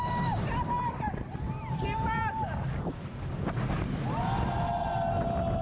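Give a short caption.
Roller coaster riders screaming and whooping, with several long held cries, over heavy wind buffeting on the handheld action camera's microphone and the low rumble of the coaster train on its track.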